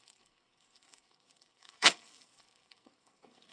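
Handling of a roll of plastic bags: a single sharp snap about one and a half seconds in, then faint crinkling of plastic building near the end.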